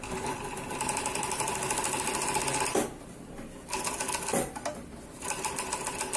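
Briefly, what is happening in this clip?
Jontex JT-757F industrial overlock sewing a test seam through fabric just after threading: a fast, even chatter of needles and loopers, run in three goes.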